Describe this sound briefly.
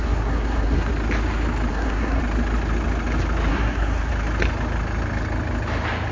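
Opel Zafira B's 1.9 CDTI Z19DT diesel engine idling steadily, with a few faint clicks over it.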